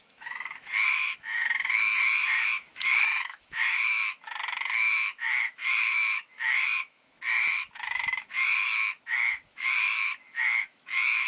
VGR; Frosch im Wassergraben - Gomera; VGR; Feld
Froschkonzert im Wassergraben